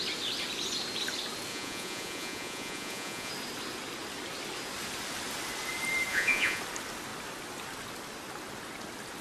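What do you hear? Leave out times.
Small forest stream running over a little cascade, a steady rushing, with birds calling now and then.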